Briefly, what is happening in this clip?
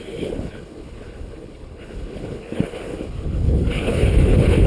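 Wind rushing over a skier's body-worn camera microphone, with ski edges hissing and scraping on groomed snow during a fast descent.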